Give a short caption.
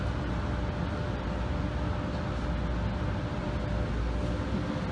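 Automatic car wash machinery running steadily, heard through a viewing window: motors humming while brushes and water sprays work over a car.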